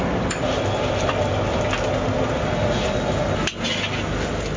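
Chopped beans and carrots sizzling in a hot oiled wok while a metal spatula stirs and scrapes them, with a few sharp clanks of the spatula against the wok.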